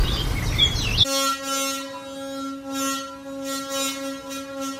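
Water-filled stainless steel pot made to sing by hands rubbing its metal handles: a steady ringing hum with overtones that swells and fades with each stroke, with a faint rasp of skin on metal. Birdsong and outdoor noise cut off about a second in, where the hum begins.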